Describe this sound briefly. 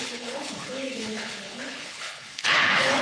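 Voices talking quietly, broken by scattered knocks and thumps from cutting up a carcass on a work surface.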